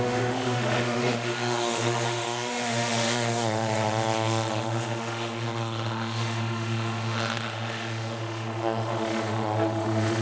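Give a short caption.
Mini speedway motorcycles racing, their engines running hard without a break, the pitch rising and falling as the riders go round the bends and down the straights.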